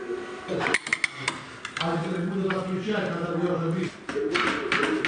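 MIG welder arc hissing and crackling at the start, the hiss fading about half a second in. Metal clicks and knocks follow, with a steady humming tone in the middle and more knocks near the end.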